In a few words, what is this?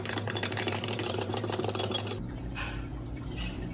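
spoon stirring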